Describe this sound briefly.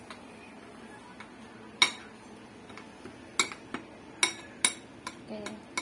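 A metal spoon stirring a flour batter in a ceramic plate, clinking against the plate in irregular sharp taps.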